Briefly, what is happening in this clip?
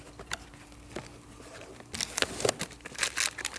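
Packaging being handled during unboxing: cardboard box flaps, a paper insert and plastic bags rustling and crinkling in scattered short bursts.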